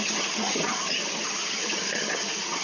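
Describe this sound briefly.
Kitchen faucet running a thin stream into a shallow pool in a stainless steel sink: a steady splashing hiss, with a few brief clicks and splashes as two ducklings move about in the water.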